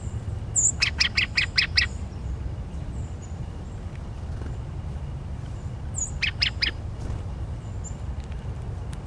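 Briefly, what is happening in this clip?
Wild songbirds calling at a seed spot.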